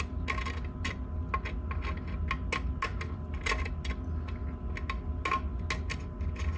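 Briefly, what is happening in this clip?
Irregular small clicks and taps of a screwdriver working the screw terminals of a 3D printer mainboard's power terminal block, over a steady low hum.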